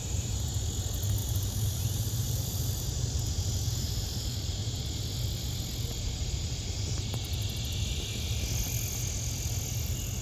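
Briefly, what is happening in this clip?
Summer evening chorus of insects, a steady high-pitched buzz that holds throughout, over a low steady rumble.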